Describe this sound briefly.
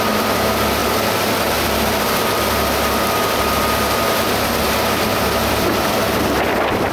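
A sightseeing boat running steadily under way: a constant engine hum with a faint high tone, water rushing in the wake, and wind buffeting the microphone.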